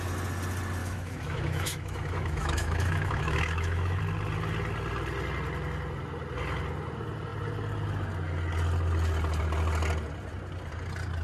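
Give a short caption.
Straight-piped, non-turbo Cummins NHC250 855 inline-six diesel in an AM General M813A1 5-ton truck running loud, its level swelling and easing several times.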